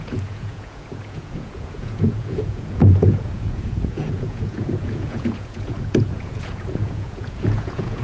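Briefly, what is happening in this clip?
Water slapping and sloshing against a kayak's hull as it moves through chop.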